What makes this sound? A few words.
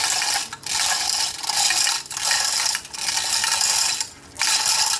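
mechanism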